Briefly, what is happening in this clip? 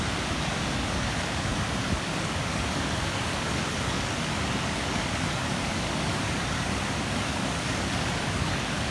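Water pouring over a curved concrete dam spillway: a steady, even rush of falling water.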